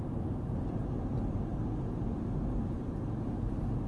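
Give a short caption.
Steady low rumble of tyre and engine noise heard from inside a car driving at speed on an expressway among other traffic.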